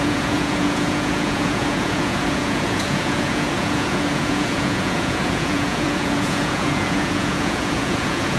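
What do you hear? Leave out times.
Photo-etching machine line running: a steady even rush of machine noise with a constant low hum.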